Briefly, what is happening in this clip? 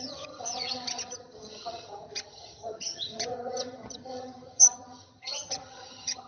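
Sunbirds calling.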